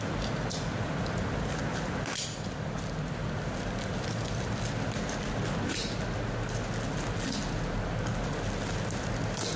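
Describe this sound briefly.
A parcel being unwrapped: about half a dozen sharp crackles and snaps of packaging being handled and torn open, over the steady hiss of rain.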